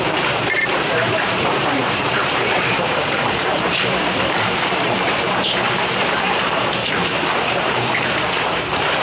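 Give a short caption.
Steady rain falling on a wet street, an even hiss throughout.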